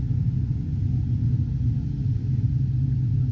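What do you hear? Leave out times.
Steady low drone of a turboprop airliner's engines heard inside the passenger cabin.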